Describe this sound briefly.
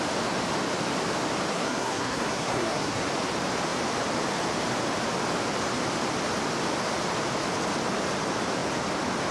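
Steady rushing of whitewater rapids.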